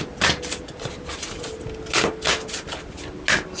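A deck of oracle cards being shuffled by hand: faint, scattered card snaps and slides, the loudest about three and a half seconds in.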